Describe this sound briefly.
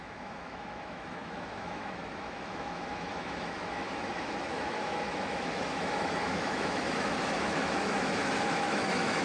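Electric-locomotive-hauled passenger train with double-deck coaches pulling into the station.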